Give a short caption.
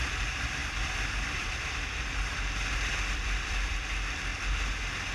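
Steady rush of wind on the microphone and road noise from a motorcycle riding at speed, with a deep rumble underneath and no change in pace.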